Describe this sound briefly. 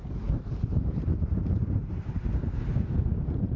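Gusty storm wind buffeting the microphone: a rough low rumble that surges and eases.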